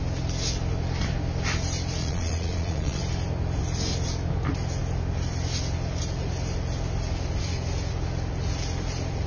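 Tomato plants rustling as ripe fruit is picked by hand, irregular brief rustles over a steady low hum.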